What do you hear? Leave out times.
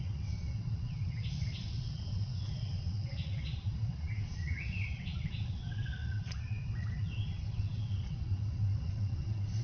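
Birds chirping outdoors in short, scattered calls, over a steady low rumble.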